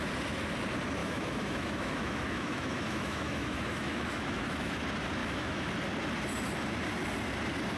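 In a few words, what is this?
freight train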